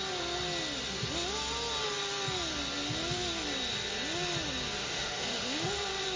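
A handheld cut-off wheel cutting through a steel exhaust pipe, grinding with a loud hiss, its whine repeatedly sagging and recovering as the wheel bites into the metal.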